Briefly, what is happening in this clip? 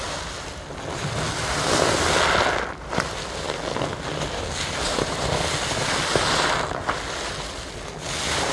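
Sponge squeezed and kneaded in a basin of thick cleaner foam.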